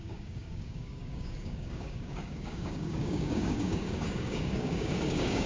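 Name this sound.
electric train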